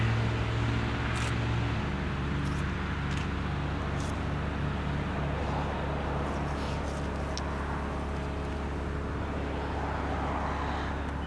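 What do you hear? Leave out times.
Diesel-electric freight locomotives, a GE B23-7 and an EMD GP9, working as the train approaches.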